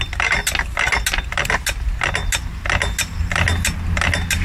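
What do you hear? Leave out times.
Striking mechanism of a KLD-4013 slow-striking railway level-crossing bell, running on 19 V with the bell dome off.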